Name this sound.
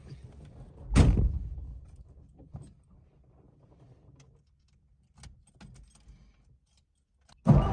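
car engine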